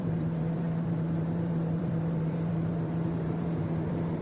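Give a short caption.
Paddy-processing machinery running with a loud, steady hum under a rushing noise.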